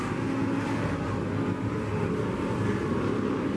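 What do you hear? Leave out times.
Several dirt-track sport modified race cars' V8 engines running around the track together in a steady, dense drone.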